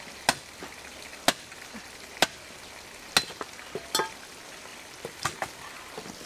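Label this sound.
firewood and water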